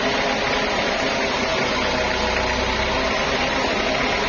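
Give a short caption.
Large band sawmill cutting lengthwise through a wide log: a steady high whine from the running saw, with lower tones that waver slowly in pitch as the blade works through the wood.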